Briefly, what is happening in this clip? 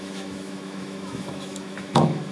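Steady low electrical hum of several tones, like a household appliance running.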